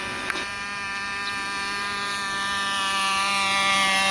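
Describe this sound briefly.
Radio-controlled model plane's propeller motor buzzing in flight.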